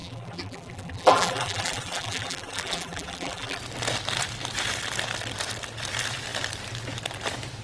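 Thin plastic bag crinkling and rustling as sticky rice is pinched out of it by hand, starting with a sharp rustle a little over a second in and going on irregularly for several seconds.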